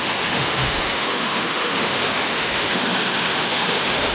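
Steady rush of water pouring over a small waterfall into a river.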